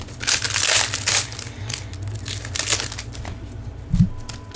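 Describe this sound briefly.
Foil baseball card pack wrappers crinkling and tearing as packs are ripped open and the cards handled, in irregular bursts of rustling. A few soft thumps are scattered through.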